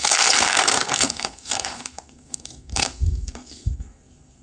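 Foil wrapper of a trading-card pack being torn open and crinkling loudly for about the first second and a half. It is followed by a few soft knocks as the stack of cards is handled.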